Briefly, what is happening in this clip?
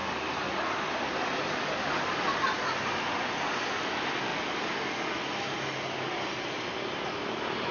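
Jet airliner engines passing.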